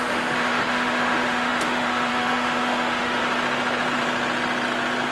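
Metal World combine harvester running steadily close by while it unloads grain through its spout: a loud, even mechanical drone of engine and threshing machinery with a constant hum.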